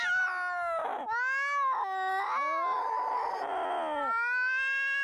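A cat yowling: long, drawn-out calls that slide up and down in pitch, one after another with short breaks, and a harsher, raspy stretch about halfway through. It is the threatening caterwaul cats make in a territorial standoff.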